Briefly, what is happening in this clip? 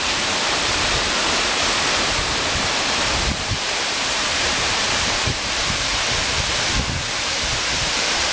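Waterfall pouring into its plunge pool: a loud, steady rush of falling water. Now and then wind buffets the microphone with low rumbles.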